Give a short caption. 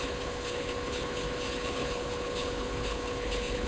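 Steady hiss with a constant whining tone.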